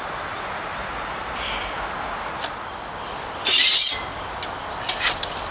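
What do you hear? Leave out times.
Small hard objects being handled.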